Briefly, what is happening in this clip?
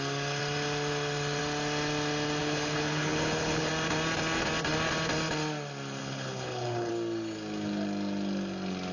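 Portable fire pump engine idling steadily.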